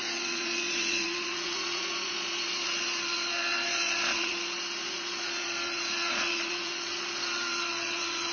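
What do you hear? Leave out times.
Dremel rotary tool with an abrasive grinding stone running at speed and grinding a thin spring-steel lock-pick blank held in a vise.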